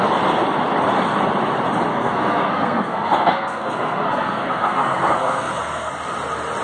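Fleet G metro trains running on the rails: steady wheel-on-rail rumble from a train passing close by, with a brief sharp click about three and a half seconds in, then a train approaching on the next track.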